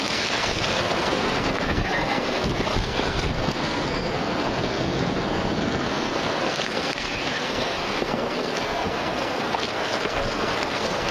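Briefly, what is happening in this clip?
Wind buffeting the microphone over steady surf and shallow water washing at the shoreline, on a rough-surf day.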